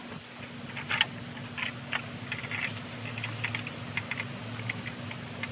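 Scattered light clicks and knocks as a man climbs a stepladder and handles his tools and bag at the top of a wooden frame, over a faint steady low hum. The sharpest knock comes about a second in.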